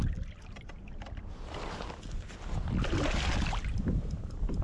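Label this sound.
fish splash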